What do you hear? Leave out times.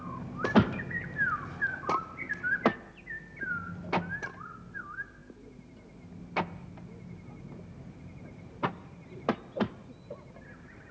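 Birds calling.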